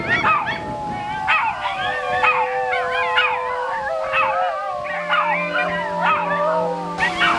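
Several Shiba Inus howling and yelping together in an excited greeting, with many overlapping cries that waver up and down in pitch and a few long held notes.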